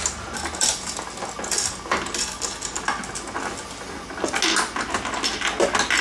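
Irregular light metallic clicks and clinks of toggle switches' metal mounting straps and a screwdriver shaft knocking against a two-gang electrical box as the switches are pushed into place for a test fit.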